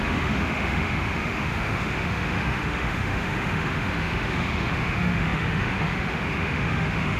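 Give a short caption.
Steady road traffic from a busy multi-lane city avenue: a continuous hum of cars, motorbikes and buses.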